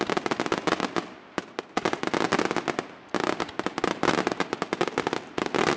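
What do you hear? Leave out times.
Aerial fireworks display: a barrage of shell bursts and crackling stars that starts suddenly and grows denser.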